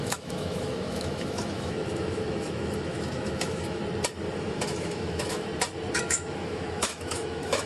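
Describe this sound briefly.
Rapid metallic clicking and scraping of a knife and tongs working chicken shawarma off a vertical rotisserie cone and across its metal drip tray.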